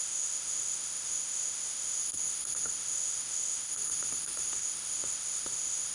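Wild boar feeding at a bait spot: a scattered run of sharp clicks and cracks from about two to five and a half seconds in, over a steady high-pitched tone. A soft low thump comes near the end.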